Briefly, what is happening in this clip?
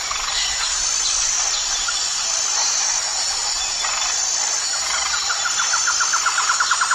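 Outdoor nature ambience.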